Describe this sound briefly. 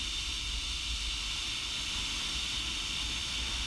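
Zipline trolley pulleys running along the steel cable at speed, a steady high whine and rush, with wind buffeting the microphone.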